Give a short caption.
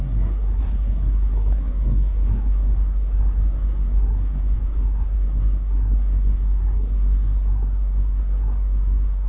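Outdoor ambience: a steady low rumble, with faint high bird chirps a few times.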